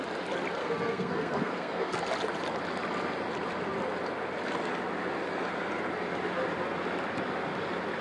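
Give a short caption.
Small wind-driven waves on a lake lapping at the near shore: a steady wash of water with a few brief, sharper splashes and ticks scattered through it.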